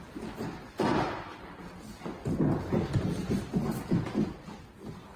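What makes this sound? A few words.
breathing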